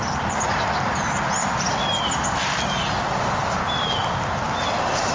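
Outdoor ambience: birds calling with short falling chirps every second or so, and some higher twittering, over a steady rustling hiss. Two soft knocks or footfalls come about two and a half seconds in and again near the end.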